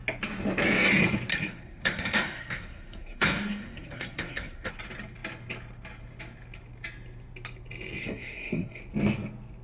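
A quarter-inch nut driver turning hex-head screws into a sheet-metal heater cover: scattered small clicks and ticks of tool on metal, with a sharp knock a little under three and a half seconds in. Near the end, scraping and handling of the sheet-metal heater housing.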